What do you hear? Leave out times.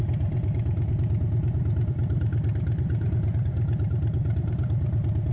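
Harley-Davidson V-twin motorcycle engine running steadily at close range.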